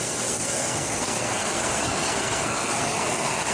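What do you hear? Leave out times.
Heavy rain falling steadily, swelling and easing a little in strength.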